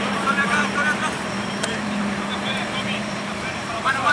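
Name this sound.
shouting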